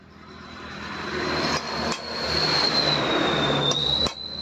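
About four sharp metal taps, a punch struck to seat the new steering-head ball race onto a Honda XRM125's steering stem, set against a loud noise with a steady high whine that swells up over the first two seconds and then holds.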